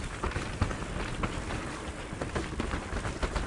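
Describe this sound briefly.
Propain Ekano electric mountain bike ridden down a dirt trail.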